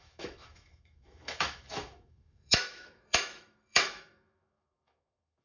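Hammer striking the steel frame of a stripped John Deere 185 lawn tractor: a few lighter knocks, then three sharp, ringing metal-on-metal blows about half a second apart, knocking parts down on the channel frame.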